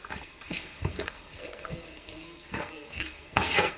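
Diced red and green peppers cooking in a frying pan, faint crackling and scattered pops from the little water still left in the filling. A few louder pops come near the end.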